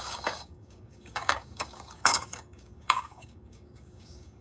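Hard plastic blender jar parts, the black base collar and a clear plastic piece, clattering against a granite countertop as they are handled and set down: four groups of sharp clacks.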